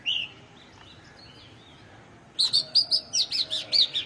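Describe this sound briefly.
Oriental magpie robin singing: two slurred whistles, a short lull with faint notes.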